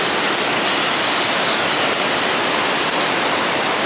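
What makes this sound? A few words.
waterfall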